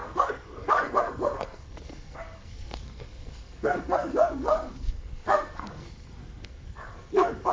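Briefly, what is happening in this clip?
A pug barking in repeated bursts of several quick, high barks.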